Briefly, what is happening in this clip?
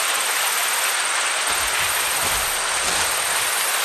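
Night-time field ambience.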